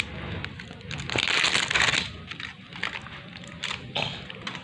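Packaging crinkling and tearing as the seal is peeled off a small plastic chocolate-snack cup, in one loud stretch of about a second that starts about a second in. A few light clicks and rustles of handling follow.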